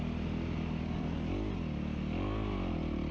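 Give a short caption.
Off-road dirt bike engine being ridden hard, loud throughout, its revs rising and falling constantly as the rider works the throttle through the gears, with a few sharp knocks from the bike over rough ground.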